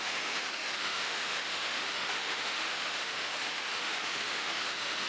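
Heavy downpour of rain and hail, a steady dense hiss of water and ice falling on awnings and a flooded street.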